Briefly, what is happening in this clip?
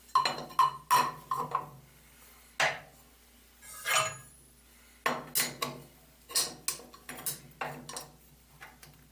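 Metal clinks and rattles of a wrench and spindle parts as a sanding drum is fitted and its nut tightened on a spindle sander's spindle, irregular and in short spells with pauses between.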